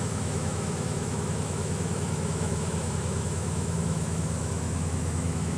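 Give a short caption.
Steady buzzing drone of a honey bee swarm as it crawls into a hive box.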